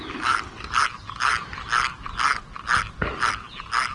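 Vintage 1950s Luxor spinning reel by Pezon et Michel cranked on a slow retrieve, its gears whirring in an even rhythm of about two turns a second.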